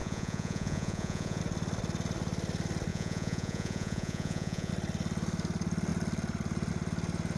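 Small gasoline engine of a ride-on 7.5-inch-gauge locomotive running steadily while the locomotive travels along the track, with a rapid, even firing beat.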